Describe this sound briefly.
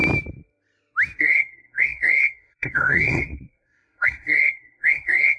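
A person whistling a repeated drill of short phrases for parrots to copy. First come quick runs of two to six short chirps that each flick upward.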